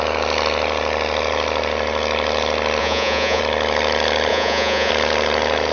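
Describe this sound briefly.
New Holland T7060 tractor's six-cylinder diesel running steadily under load while pulling a plough.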